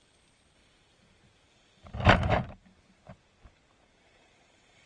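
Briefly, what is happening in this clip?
Muffled underwater sound picked up through a camera housing resting on a shingle seabed.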